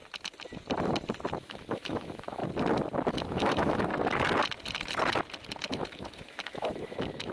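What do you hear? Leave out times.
A mountain bike descending a loose, rocky trail: the bike and tyres rattle and clatter over the stones in many quick, sharp knocks.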